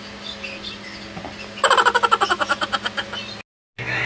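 A small animal's call: a rapid series of sharp chirps, about ten a second, loud at first and fading over nearly two seconds. The sound then cuts off completely near the end.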